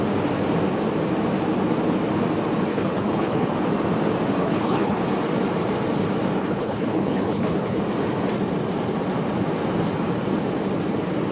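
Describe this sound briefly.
Steady road and engine noise heard inside a car driving on a snow- and slush-covered highway.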